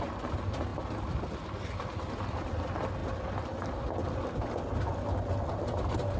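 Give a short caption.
A golf cart driving along, heard from on board.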